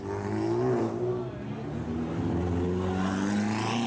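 Touring race car engines running at low speed, their note rising and falling with the throttle as the cars move slowly along the street, with a rise about half a second in and another near the end.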